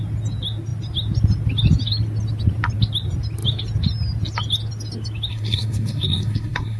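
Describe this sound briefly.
European goldfinches twittering: a quick run of short, high chirps that keeps going, over a low steady hum.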